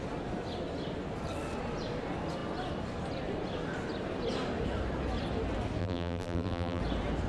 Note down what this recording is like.
street, square, bar, birds, city noise . Captation : ZOOMH6